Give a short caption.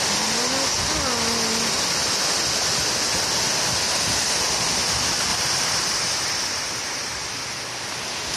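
Ocean surf breaking and washing up the beach, a steady rushing hiss of waves.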